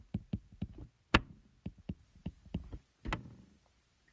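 Stylus tapping and writing on a tablet's glass screen: a run of irregular sharp taps, the loudest about one and a half seconds in and another just after three seconds.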